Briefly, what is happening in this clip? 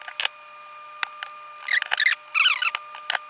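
Spring-loaded desoldering pump (solder sucker) clicking as it is cocked and fired on solder joints of a keyboard circuit board while key switch contacts are desoldered.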